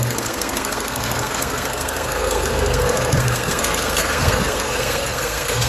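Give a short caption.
Peugeot HDi diesel engine idling with a steady light clatter.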